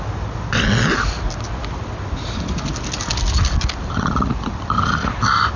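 A French bulldog snuffling in several short noisy bursts, with a quick run of clicks about three seconds in.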